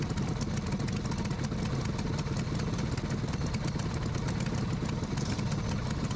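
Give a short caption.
Racing kart engines idling steadily.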